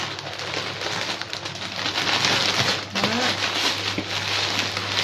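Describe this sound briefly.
Plastic courier bag and plastic packaging crinkling and rustling as they are pulled open and handled, in long uneven rustles that swell and fade. A faint steady low hum runs underneath.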